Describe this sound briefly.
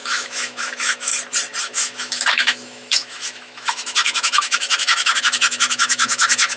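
Soft cloth, damp with a water and rubbing alcohol mix, rubbed quickly back and forth over embossed magazine paper, lifting the ink off the raised areas.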